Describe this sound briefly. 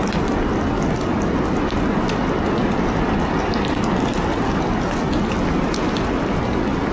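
Snow falling on dry leaves and the forest floor in woodland: a steady hiss with scattered faint ticks.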